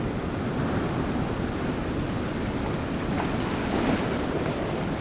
Sound of waves as the tide comes in.